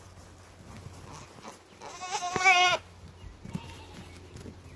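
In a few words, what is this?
goat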